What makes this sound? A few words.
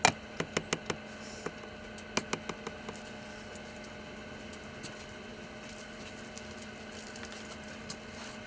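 saucepan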